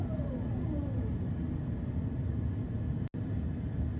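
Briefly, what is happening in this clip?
Airbus A350-900's Rolls-Royce Trent XWB engines running at climb power, a steady low roar heard inside the cabin.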